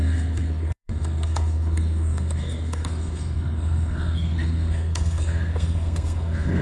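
A steady low hum with scattered clicks, and a quick run of keyboard-like typing clicks near the end. The sound drops out completely for an instant about half a second in.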